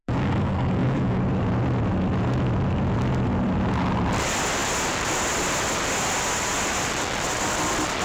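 Fuel altered drag car's engine running loud with an unsteady, lumpy note. About three and a half seconds in, the sound turns harsher and fuller as it goes to full throttle for a burnout. It is loud enough to overload the recording.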